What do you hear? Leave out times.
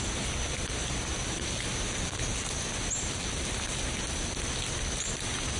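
Light rain pattering, with scattered single drops ticking on an umbrella, under a faint steady high-pitched tone.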